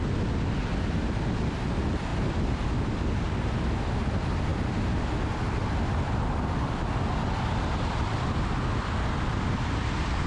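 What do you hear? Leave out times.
Steady road noise of a car driving at highway speed on a wet road: tyre hiss and wind, even and unbroken, heard from inside the car.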